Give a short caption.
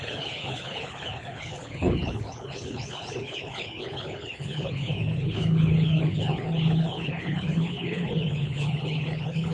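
A dense, continuous chorus of high peeping from a shed full of hundreds of newly hatched chicks.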